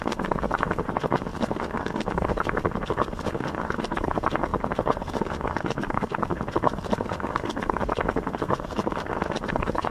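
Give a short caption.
Water boiling, a steady dense bubbling that does not change.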